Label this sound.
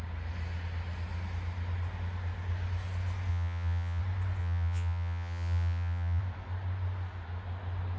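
traffic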